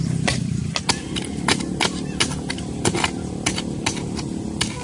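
Metal hoe blade striking stony dirt as a trench is dug by hand: sharp, irregular chinks and knocks, roughly two a second.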